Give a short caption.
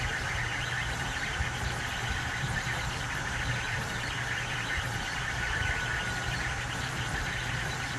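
Cross-gantry 3D printer printing. Its stepper motors, driven at 16 microsteps rather than 32, give the louder "old school" motor sound: a steady mechanical whir with short pitched tones now and then as the axes move.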